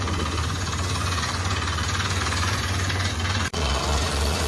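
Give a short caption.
Water-well drilling rig running, its engine and compressor driving the down-the-hole air hammer with a fast, even knocking as it drills rock.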